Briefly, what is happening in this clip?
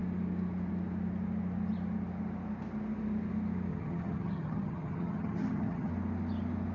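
Heavy machinery running steadily: a loud, even, low drone whose pitch shifts slightly now and then.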